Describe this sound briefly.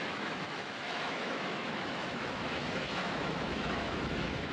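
An airliner's engines rushing as it passes the spotter on its landing approach.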